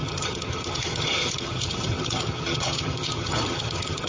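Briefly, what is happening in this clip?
Wood fire burning in a cast-iron stove.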